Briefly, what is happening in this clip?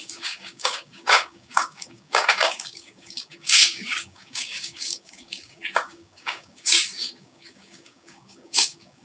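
Nike Vapor Grip 3 goalkeeper gloves being handled and pulled on: irregular rustles of latex palm and knit backhand, with the hook-and-loop wrist strap ripping open and pressing shut several times.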